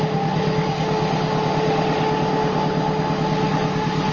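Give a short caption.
A KAI CC203 diesel-electric locomotive working hard up a grade as it hauls a passenger train past.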